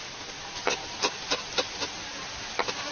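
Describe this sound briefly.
Cleaver chopping green leaves on a wooden chopping board.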